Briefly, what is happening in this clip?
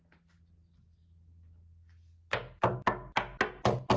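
Wooden stamp block set down on a table with a single thunk.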